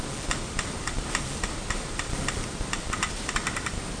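Airsoft gun firing a series of single shots, sharp clicks at about three a second, quickening to about six or seven a second near the end.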